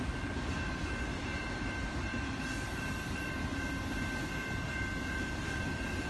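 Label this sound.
train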